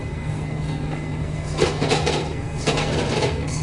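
Steady low hum of restaurant kitchen equipment running beside the tandoor, with a couple of brief faint noises about two and three seconds in.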